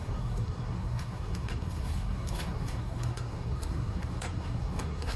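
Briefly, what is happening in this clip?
Small, irregular plastic clicks and ticks as fingers pick and snap leftover brim and filament strings off a 3D-printed PLA switch plate, over a steady low hum.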